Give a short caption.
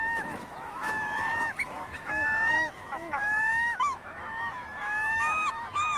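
Glaucous-winged gulls in a nesting colony calling over one another: many overlapping drawn-out calls.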